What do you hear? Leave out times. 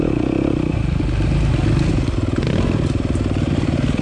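Single-cylinder enduro dirt bike engine running under load, its revs rising and falling with the throttle, with scattered short clattering knocks over rough ground.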